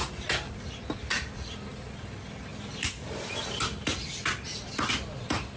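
Cleaver chopping beef on a wooden chopping block in sharp, irregular chops. There are about four in the first second and a half, a pause, then a quicker run of about eight in the last three seconds.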